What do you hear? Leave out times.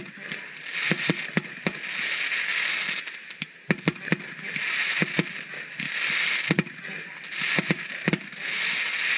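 Aerial fireworks going off.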